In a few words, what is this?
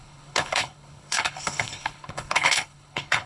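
ink pad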